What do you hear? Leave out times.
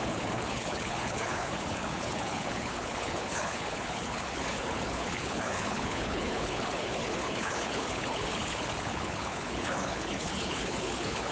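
Water splashing and sloshing around a swimmer doing weighted treading water with an eggbeater kick, over a steady wash of pool water noise.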